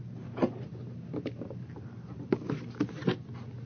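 Light clicks and taps of small plastic toy pieces and packaging being rummaged through and handled, a scattered handful of sharp ticks over a low steady room hum.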